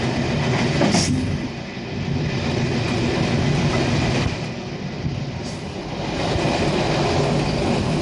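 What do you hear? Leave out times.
Electric passenger train running at speed, heard from inside the carriage: a steady low rumble and hum of the wheels on the rails, with a couple of sharp clicks along the way.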